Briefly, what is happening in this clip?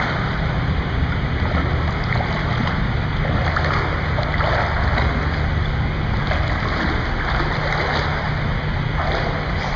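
Pool water sloshing and splashing as a person wades and swims through it, with many short irregular splashes over a steady low hum.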